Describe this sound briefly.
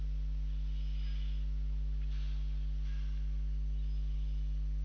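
Steady electrical mains hum, a low buzz with evenly spaced overtones.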